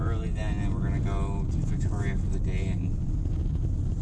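Steady low road and engine rumble inside a moving car's cabin, with a woman talking over it.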